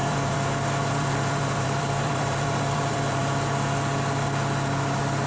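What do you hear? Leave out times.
Gehl 100 grinder-mixer running off a John Deere tractor, grinding grain for cattle feed: a loud, steady machine hum with a constant tone that never changes.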